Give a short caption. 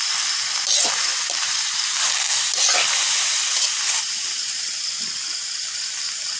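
Mushrooms and leaves sizzling in a steel wok over a wood fire.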